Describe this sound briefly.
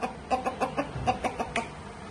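Rooster calling.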